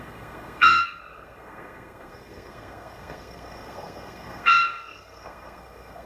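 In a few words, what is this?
bellbird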